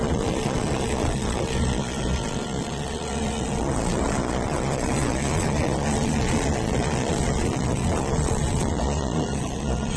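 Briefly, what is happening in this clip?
Volvo EC480DL excavator's 13-litre six-cylinder diesel engine working hard as the bucket digs into a coal pile, with a steady whine over the engine note. Wind is buffeting the microphone.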